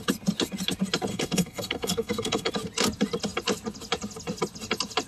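Phillips screwdriver turning a bolt under a car's dashboard to loosen it: many small, irregular clicks and ticks, several a second.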